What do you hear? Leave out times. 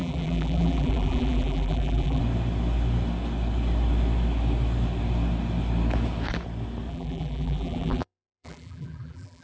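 Typhoon wind rumbling steadily against a high-rise window, gusting up and down.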